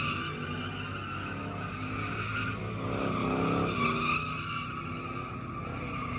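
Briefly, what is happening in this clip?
Dodge Ram pickup doing donuts, its rear tyres squealing without a break over an engine held at high revs.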